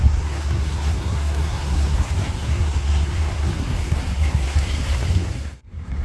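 Steady rain falling, with wind rumbling on the microphone; the sound cuts off suddenly just before the end.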